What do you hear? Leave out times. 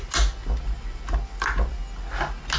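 Scattered light clicks and knocks from hands working the opened Singer 401A sewing machine's mechanism.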